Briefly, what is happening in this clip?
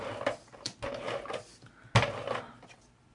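Scotch Advanced Tape Glider adhesive gun run across cardstock in about four short strokes.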